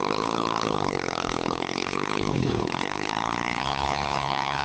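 Gas dirt bike engine with no exhaust fitted, running loud and revving up and down, its pitch rising and falling several times.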